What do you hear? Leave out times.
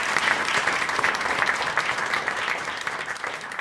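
Applause starting suddenly with many hands clapping.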